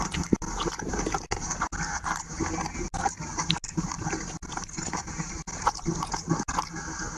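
Close-miked chewing and wet mouth smacking of a person eating curry and rice by hand, with small irregular clicks and squelches from food being handled.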